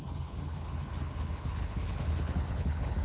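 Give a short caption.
A 1968 Dodge Charger's 502-cubic-inch V8, a 440 bored and stroked, running through its dual exhausts with a loud, deep note.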